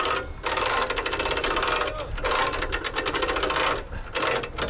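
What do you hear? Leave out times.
Hand winch on a car trailer being cranked, its ratchet pawl clicking rapidly in runs broken by short pauses, as it hauls a car up onto the trailer.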